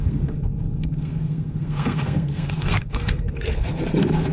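Handling noises aboard a plastic fishing kayak: a few sharp knocks and clicks about two and a half seconds in, over a steady low hum.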